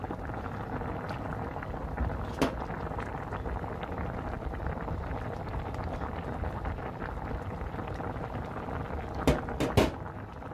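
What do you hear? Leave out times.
A pot of spicy broth with whole abalone in it boiling hard, a steady bubbling and popping.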